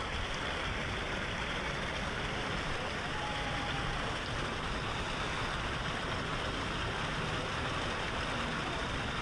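Steady rush of water pouring into a tube water slide's start pool, with one brief bump about two and a half seconds in.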